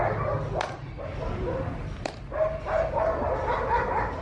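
Dogs barking and whining in short, pitched calls, with two sharp clicks about one second and two seconds in.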